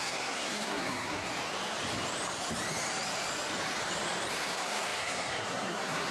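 Several electric off-road RC buggies racing on an indoor carpet track, a mass of high motor whines rising and falling in pitch as they speed up and slow down, with a few light knocks.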